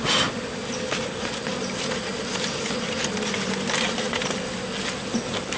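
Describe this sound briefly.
A colony of Asian honeybees (Apis cerana) humming steadily while being smoked out of their nest. A few faint clicks sound over it.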